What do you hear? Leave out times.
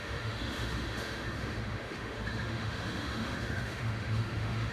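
Freight train tank cars rolling past with a steady rumble, their wheels clacking over the rail joints.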